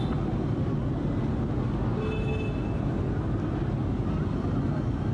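Steady low rumble of busy city street ambience, with a brief high-pitched tone about halfway through.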